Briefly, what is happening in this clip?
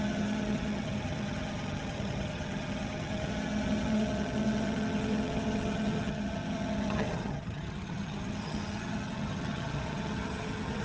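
Cat 2C6000 propane forklift's engine running, its pitch dipping and shifting now and then as it takes load while the forks and mast are worked.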